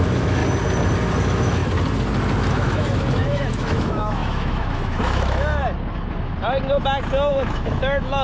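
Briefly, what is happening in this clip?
Deutz D 6006 tractor's diesel engine running steadily under way, driving the PTO spreader.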